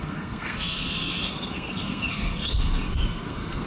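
Songbirds calling over low outdoor background noise: a steady high trill in the first half, then several short chirps a little past the middle. There is a brief low rumble near the middle.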